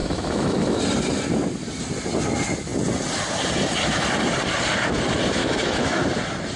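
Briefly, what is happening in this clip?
Boeing 757 jet airliner rolling out after touchdown on a wet runway: a loud, steady jet-engine roar mixed with the hiss of spray.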